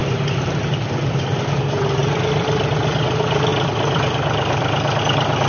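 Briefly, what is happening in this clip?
John Deere 5045D tractor's three-cylinder diesel engine running.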